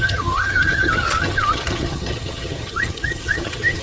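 Clear whistled notes: a wavering whistle of about a second and a half, then, after a short gap, a run of short rising whistles, about three a second.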